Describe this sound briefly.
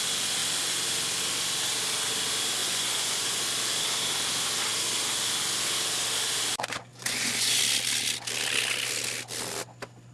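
Belt grinder running with a dog-hair micarta knife handle held against the belt: a steady hiss of abrasive grinding over a low motor hum.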